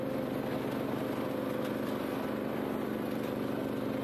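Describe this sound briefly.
BCS 740 two-wheel tractor's Honda GX390 single-cylinder petrol engine running steadily at working speed while it drives a flail mower.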